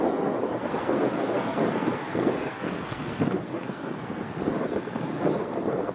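Riding noise of a bicycle moving along a tarmac path: a steady rushing noise with no pauses, and short high chirps three times.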